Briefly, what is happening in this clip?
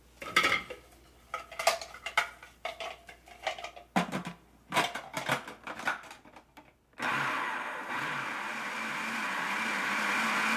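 Plastic clicks and knocks as a food processor's lid and feed-tube pusher are fitted.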